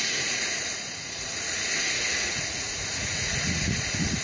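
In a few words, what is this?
water jet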